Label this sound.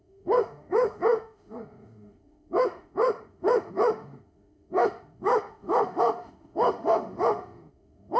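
dog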